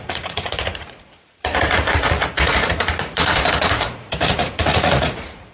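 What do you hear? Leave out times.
Fast typing on an L200 membrane 'pseudo-mechanical' keyboard with rubber-dome switches and pudding ABS keycaps: a rapid, continuous patter of key strokes, fairly quiet for a gaming keyboard.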